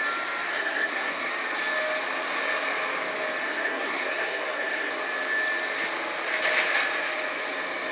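Steady mechanical drone with a high whining tone and a lower hum running over it, from machinery in a built-up area; a brief louder rush about six and a half seconds in.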